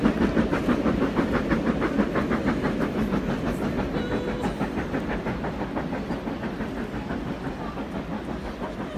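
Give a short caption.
Steam train of coaches hauled by a Black 5 locomotive crossing overhead.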